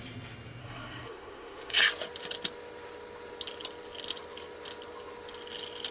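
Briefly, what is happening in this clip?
Sharp clicks and knocks of plastic and metal parts being handled as the CD changer's tray rails are fitted back on.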